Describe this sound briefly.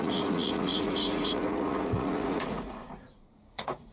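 Warco WM180 mini lathe running with a steady whine while a hand scraper chamfers the edge of a spinning nylon part, giving a rhythmic high ticking.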